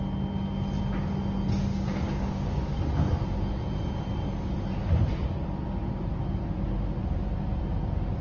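Siemens C651 MRT train pulling out of the station, heard from inside the car: a steady running hum, a hiss about one and a half seconds in, and two short knocks a couple of seconds apart.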